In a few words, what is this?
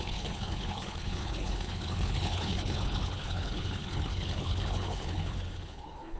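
boat engine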